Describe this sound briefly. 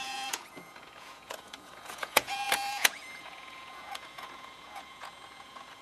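Floppy disks pushed into a ThinkPad A31's two LS-240 SuperDisk drives, one after the other.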